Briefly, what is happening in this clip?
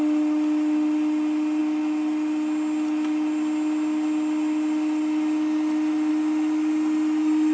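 EveryGrow electric grain mill running steadily, its motor giving a constant hum while it grinds worm chow pellets.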